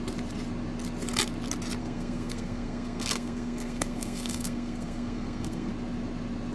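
A trading card being slid into a clear soft plastic sleeve: a few brief crinkles and rustles of thin plastic, over a steady hum.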